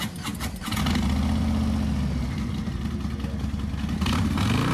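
A motorcycle engine cranks and fires about a second in, then runs at a steady idle and is blipped once near the end, its pitch rising and dropping back.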